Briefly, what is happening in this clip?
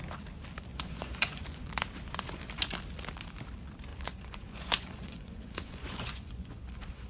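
Footsteps through dry woodland litter.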